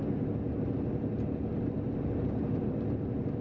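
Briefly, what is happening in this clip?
Steady drone inside a highway coach cruising on an expressway: a constant engine hum under tyre and road noise.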